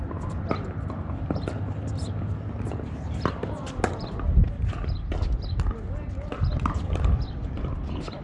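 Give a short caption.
Pickleball paddles striking a hard plastic ball, sharp pops coming at uneven intervals through a rally, with a few low rumbles and voices in the background.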